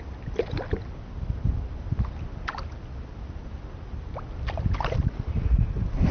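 Small knocks and taps of movement in a kayak on the water, over a low rumble that grows louder near the end.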